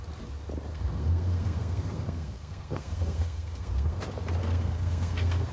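Wind rumbling on the microphone over the steady noise of a sportfishing boat under way through rough seas, with water rushing past the hull.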